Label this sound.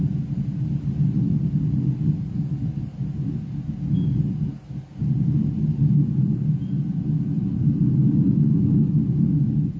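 microphone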